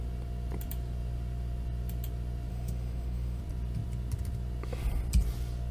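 Computer keyboard keystrokes and mouse clicks while working in CAD software: scattered single taps, then a short run of keystrokes near the end with the last one the loudest, over a steady low hum.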